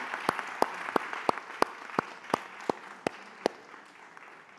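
Audience applauding and dying away, with a few louder, evenly spaced claps about three a second standing out over the crowd until about three and a half seconds in.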